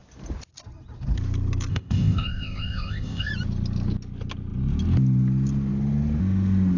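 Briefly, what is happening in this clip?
Keys jangling and light clicks and rattles.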